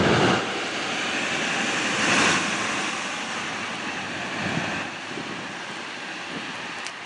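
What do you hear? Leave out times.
Parking-lot traffic.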